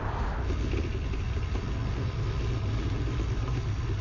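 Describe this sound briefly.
Steady low rumble of wind buffeting the microphone of a bicycle-mounted camera while riding.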